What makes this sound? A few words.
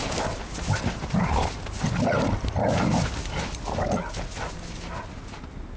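dog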